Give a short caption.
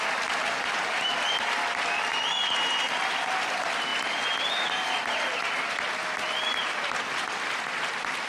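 A large audience applauding steadily, a dense sustained clapping.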